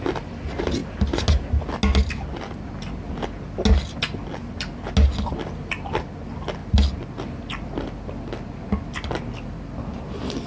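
Close-up eating sounds: a metal spoon clinking and scraping in a stainless steel bowl, with irregular sharp clicks and a few louder knocks, amid mouth sounds of biting and chewing raw shrimp and lotus-stem salad.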